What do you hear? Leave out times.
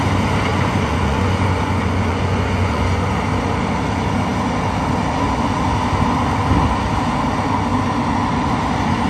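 A steady engine drone with a low hum, unchanging throughout.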